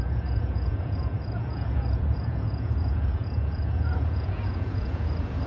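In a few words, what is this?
cricket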